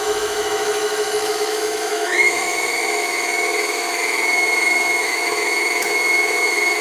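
KitchenAid Artisan stand mixer motor running with its wire whisk beating butter, sugar and eggs into pound-cake batter, a steady whine that rises to a higher speed about two seconds in and then holds. A couple of faint clicks near the end as an egg is cracked on the bowl's rim.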